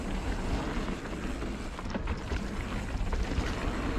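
Calibre Triple B mountain bike riding fast down a loose gravel trail: tyres rolling and crunching over stone with the bike rattling, under a steady rush of wind on the helmet-mounted camera's microphone.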